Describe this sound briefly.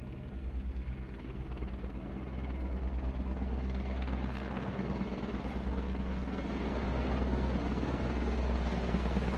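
Four army helicopters flying overhead in formation, their rotors beating steadily and growing louder as they approach.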